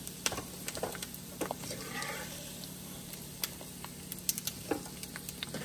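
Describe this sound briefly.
Pork rinds frying in hot oil in a pan: a steady sizzle full of crackles and pops.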